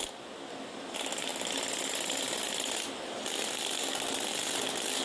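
A pneumatic carving chisel hammering on natural stone in rapid, even strikes. It runs in two spells with a short break in the middle, starting about a second in. The mason judges by this sound how the chisel is biting into the stone.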